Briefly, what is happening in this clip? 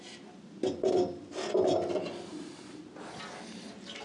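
Burnt fuel tank being lifted out of a race car's tubular metal frame and turned around, knocking and scraping against the frame in four bursts of clanks.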